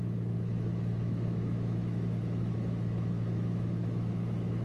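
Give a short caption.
Small propeller plane's engine and propeller running steadily in cruise, heard from inside the cabin as a loud, even low hum that does not change.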